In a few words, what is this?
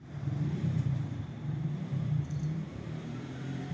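vehicle engine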